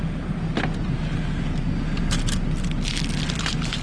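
Gloved hands handling a tangle of headphone cords and loose wire, with a few short rustling clicks of cable and plastic, over a steady low rumble.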